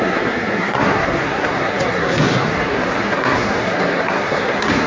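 Table tennis rally: the celluloid ball clicking sharply off the bats and the table, about one tick every half second, over steady hall background noise.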